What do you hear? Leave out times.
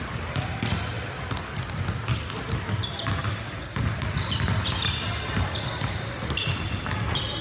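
Pickup basketball in a large gym: a basketball bouncing on the hardwood floor in repeated sharp knocks, short high sneaker squeaks, and indistinct players' voices, all echoing in the hall.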